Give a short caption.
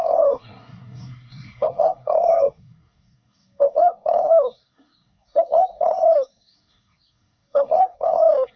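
Spotted dove cooing.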